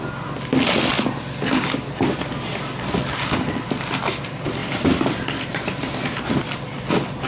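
Handling noise: scattered rustles and soft knocks as sneakers and plastic bags of spare laces are moved and set down, the sharpest knock about five seconds in.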